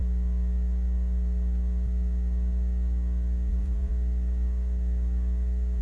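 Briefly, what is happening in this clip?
Steady low electrical hum with a stack of fainter overtones above it, unchanging, with nothing else heard.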